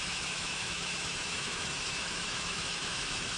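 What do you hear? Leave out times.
Honda Freeway 250 cc scooter running at a steady speed, heard from on board, with a steady rushing noise over the engine's even hum.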